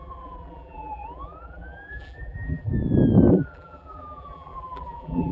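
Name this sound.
siren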